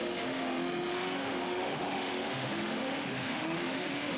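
Full-size pickup truck engines racing on a dirt track, their pitch rising and falling with the throttle and climbing toward the end, over a steady noise of tyres and engines.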